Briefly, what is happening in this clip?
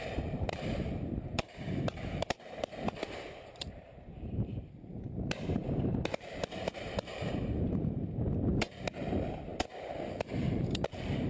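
Wind buffeting the microphone in a heavy, uneven low rumble, with scattered sharp clicks and cracks through it.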